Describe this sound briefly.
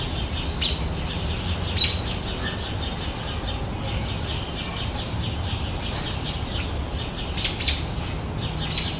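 Outdoor summer ambience: wild birds chirping.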